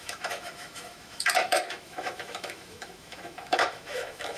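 Small metallic clicks and clinks of a nut driver fitting and turning hex nuts onto the potentiometer shafts of a Marshall Valvestate amp's metal front panel. Two sharp clinks come close together about one and a half seconds in, and another near the end.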